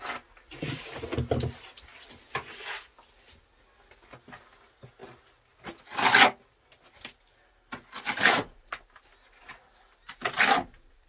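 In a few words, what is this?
plastering trowel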